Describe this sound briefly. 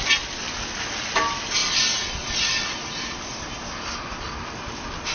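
Garden hose spray nozzle jetting water onto rust-stripped steel car brackets.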